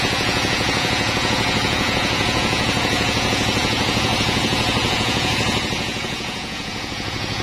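Vertical band sawmill running and sawing lengthwise through a teak log: a steady machine drone with a fine, even pulse and a hiss of blade and wood. It dips in level about six seconds in, then comes back up.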